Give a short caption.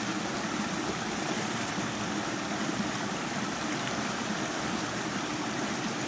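Creek water flowing in a steady, even rush.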